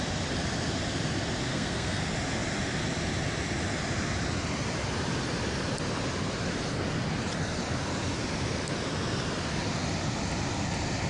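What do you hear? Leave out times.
Steady rush of river water pouring over a low dam spillway.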